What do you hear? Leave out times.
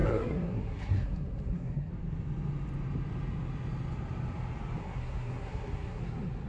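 2017 Ford Mustang's engine heard from inside the cabin, running steadily while cruising at low speed.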